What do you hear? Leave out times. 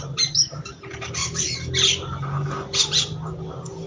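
Birds chirping: many short, high, quickly gliding calls throughout, over a low steady hum.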